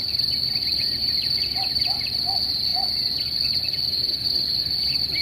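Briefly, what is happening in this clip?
Crickets chirping in one steady, high, continuous trill.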